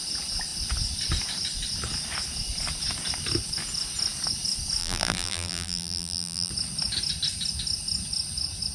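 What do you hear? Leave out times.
A chorus of night insects, crickets trilling in a fast steady pulse, with a few faint knocks and a low rumble underneath.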